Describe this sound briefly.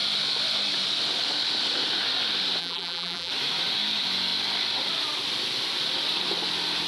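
A motorcycle engine revving up and falling back several times as the bike is ridden through shallow water, over the steady loud rush of a waterfall.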